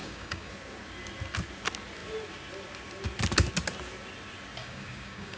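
Computer keyboard keys pressed: a few separate keystrokes, then a quick run of several about three and a half seconds in. It sounds like opening a command prompt window.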